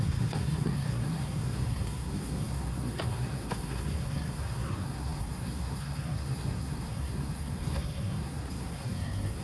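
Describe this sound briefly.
Steady high-pitched drone of insects over a low rumble, with scattered light clicks and rustles from the dry leaf litter.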